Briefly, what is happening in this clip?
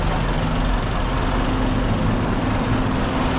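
City street traffic: cars and other motor vehicles driving past, engines running and tyres on the road.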